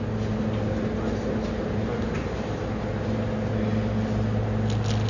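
Steady low machine hum of supermarket refrigerated display cases, with a few faint clicks about five seconds in.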